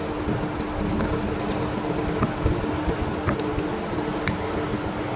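A few sharp small clicks over a steady low hum. The three loudest clicks come about a second apart in the middle.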